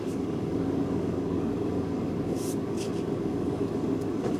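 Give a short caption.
Car engine idling steadily.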